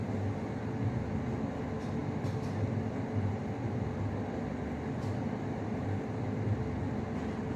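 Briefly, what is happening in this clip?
Steady low mechanical hum of room machinery with a faint steady tone running through it, and a few light clicks.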